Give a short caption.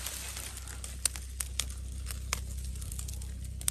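Wood campfire crackling, with scattered sharp pops, over a low steady rumble.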